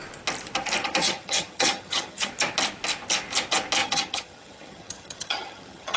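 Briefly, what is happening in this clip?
Metal-on-metal clicks of a wrench working the bolts of a helicopter gearbox mount: a few single clicks.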